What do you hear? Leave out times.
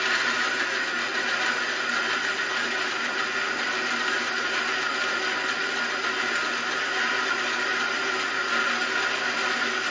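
A 14-inch wood-cutting bandsaw converted for metal, its blade slowed to about 200 feet per minute, running steadily while its 10-tooth bimetal blade cuts through a 1/4-inch mild steel bar under light hand pressure. The sound is a steady, even machine drone with several held tones.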